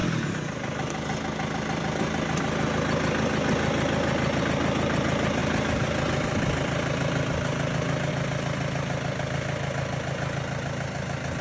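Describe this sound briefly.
John Deere 4700 tractor's diesel engine running.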